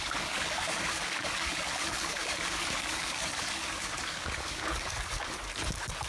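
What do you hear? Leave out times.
Shallow stream running over stones, a steady rushing of water.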